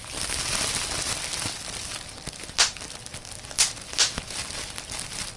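Plastic bubble wrap crinkling faintly as it is handled, then three bubbles popping with sharp snaps, the second about a second after the first and the third half a second after that.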